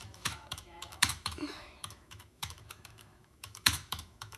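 Typing on a computer keyboard: irregular keystrokes with short pauses, one louder stroke about four seconds in.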